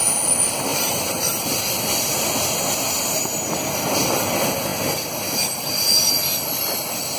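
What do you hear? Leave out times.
Freight train wagons rolling past close by: a steady rumble and clatter of steel wheels on the rails.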